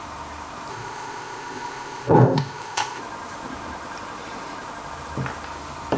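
A glass sauce bottle is set down on a kitchen worktop with one loud thud about two seconds in. A few faint clicks and knocks follow.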